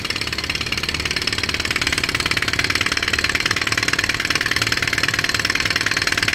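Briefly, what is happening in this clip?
Small two-cylinder thermal-lag Stirling engine running fast, a continuous rapid mechanical clatter from its pistons, crankshafts and flywheel as it belt-drives a small generator.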